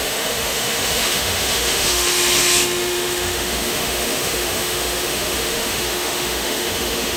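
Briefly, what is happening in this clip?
Kärcher Puzzi 10/1 spray extractor's suction motor running steadily with a constant whining hum, as its upholstery nozzle sucks dirty water out of a car seat's fabric.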